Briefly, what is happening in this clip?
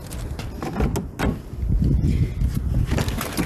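Keys jangling, with clattering knocks and handling noise from getting into a car. A few sharp thumps stand out.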